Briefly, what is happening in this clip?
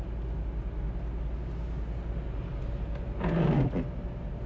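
Steady engine and tyre noise inside a moving car's cabin on a wet road.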